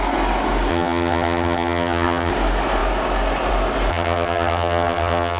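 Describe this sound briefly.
Diesel engines of heavy road machinery, a John Deere 772D motor grader and a Dynapac CC-422 vibratory roller, running steadily as they spread and compact fresh gravel, with a steady low throb underneath.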